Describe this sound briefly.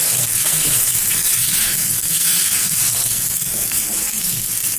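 Wheat-flour adai frying in oil on a hot dosa tawa, sizzling steadily on its freshly flipped side, the sizzle slowly easing off.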